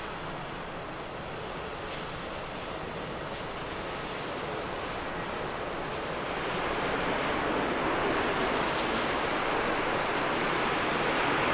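Jet airliner engines: a steady rushing noise that grows louder from about halfway through.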